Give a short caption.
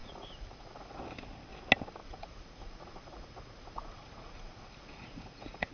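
Sparse sharp clicks and knocks of fishing tackle being handled in a small boat.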